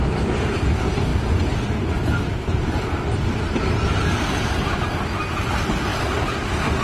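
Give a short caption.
Norfolk Southern coal train rolling past close by: loaded coal cars rumbling steadily over the rails, a continuous heavy wheel-on-rail noise.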